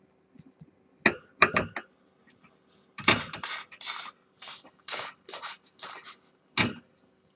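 Scattered light clinks, clicks and scraping rustles of small toys and objects knocked about as kittens play, in short separate bursts with a longer rustling stretch about two and a half seconds in and again near the end.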